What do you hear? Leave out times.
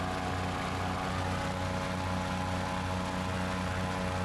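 SM-440 airboat's aero engine and air propeller running at steady revs with the boat under way; an even, unchanging pitch.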